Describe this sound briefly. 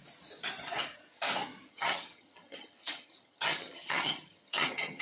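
Wire whisk beating thick polenta in a stainless steel saucepan, clicking and scraping against the metal.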